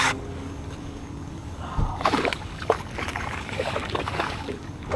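Water splashing and sloshing as a hooked snook thrashes at the surface beside the boat, with a sharp thump about two seconds in followed by a run of irregular splashes.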